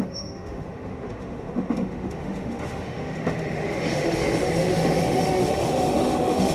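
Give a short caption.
Railroad passenger car rolling along the track, its wheels clacking over rail joints in a run of sharp, repeated clicks.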